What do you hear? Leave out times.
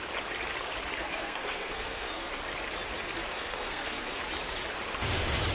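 Running water in a river.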